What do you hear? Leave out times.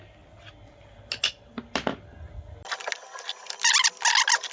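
Plastic knocks and clicks from handling a Zojirushi rice cooker's casing as it is gripped and turned over.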